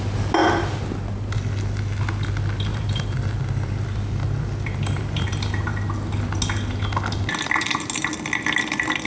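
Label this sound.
water pouring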